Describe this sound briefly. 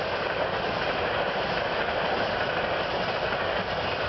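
Covered hopper cars of a BNSF grain train rolling past: a steady noise of steel wheels on rail, with the clickety-clack of the cars going by.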